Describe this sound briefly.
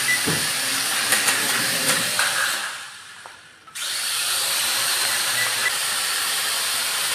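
Toy quadcopter's four small electric motors and propellers whirring, a steady high whine with hiss.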